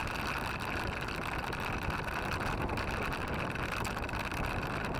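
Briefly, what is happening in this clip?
Continuous wind and riding noise on a bicycle-mounted camera during a race lap: a loud, steady rush with rumble from the knobby tyres rolling over grass and dirt, and a couple of brief knocks from bumps in the course.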